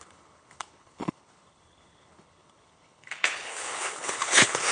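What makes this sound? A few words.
footsteps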